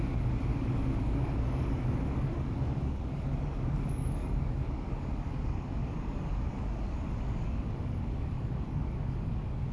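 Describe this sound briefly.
Road traffic with buses and cars passing: a steady drone of engines and tyres.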